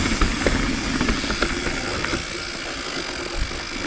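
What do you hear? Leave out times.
Full-suspension Commencal mountain bike rolling down a dirt trail: tyres running over dirt and roots, with scattered clicks and rattles from the bike and wind buffeting the chin-mounted camera's microphone.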